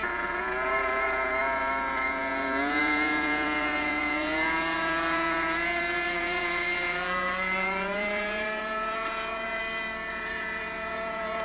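Single-cylinder YS .45 glow engine of a pusher-prop RC scale F-16 running hard in flight, a high, buzzing note that rises in pitch in a few steps as the model passes and the throttle opens.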